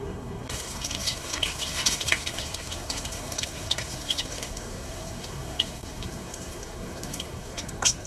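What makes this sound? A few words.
frying oil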